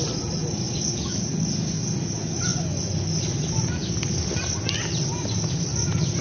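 Insects chirring steadily in a high, evenly pulsing chorus, with a few short bird chirps over it.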